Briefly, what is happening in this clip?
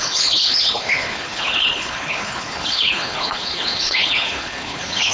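Many birds chirping and singing over one another in a dense, unbroken chorus of short, high, quickly repeated notes.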